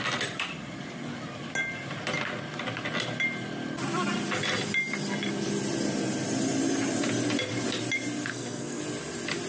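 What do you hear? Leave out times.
Metal clinks and knocks as a brake drum and the lathe's centering cones and spacers are handled and fitted onto a brake lathe arbor, over a steady workshop hum.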